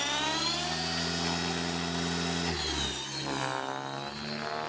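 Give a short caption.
Electric motor and rotor of an Align T-Rex 600E RC helicopter.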